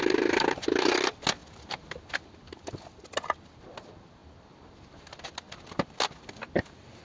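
Metal scraping and rattling for about two seconds, then scattered clinks and taps, as the unbolted front cover of a flathead V8 engine is worked off.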